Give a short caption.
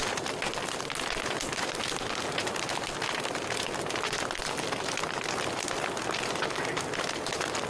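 Wood fire crackling in an open fireplace: irregular sharp pops and snaps over a soft hiss.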